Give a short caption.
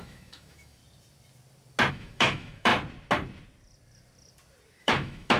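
Hammer blows on timber.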